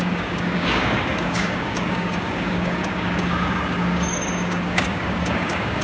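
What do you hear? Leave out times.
LGB garden-scale model train running on the layout: a steady low motor hum that comes and goes, with wheel rumble on the track and a few light clicks.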